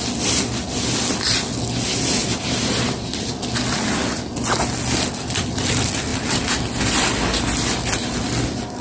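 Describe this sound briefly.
Black bubble wrap crinkling and rustling as it is folded and pressed around a cardboard box.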